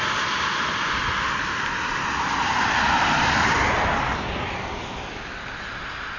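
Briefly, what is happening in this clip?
Traffic passing by.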